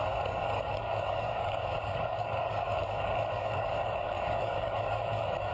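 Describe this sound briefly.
Steady rush of wind across the microphone, with tyre noise from a bicycle descending a paved road at speed.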